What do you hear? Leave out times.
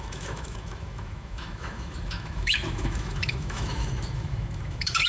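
Budgerigars chirping now and then.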